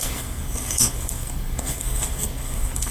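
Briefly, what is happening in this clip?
Plastic strap buckle of a Corflex Contender post-op knee brace clicking as its gray tab is snapped in and released.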